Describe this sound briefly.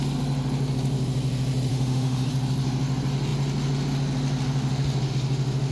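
Engine of a stand-on zero-turn lawn mower running steadily while mowing, a constant low drone.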